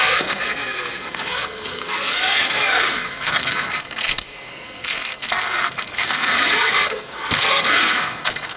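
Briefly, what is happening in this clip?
Small electric motor and gears of an Xmods radio-controlled Hummer H2 whining as it revs up and down in short bursts, with clattering knocks.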